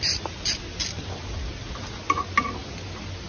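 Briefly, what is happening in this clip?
Scattered light metallic clicks and taps of a wrench working a copper-washered line fitting loose on a Mitsubishi S370 tractor's cylinder head.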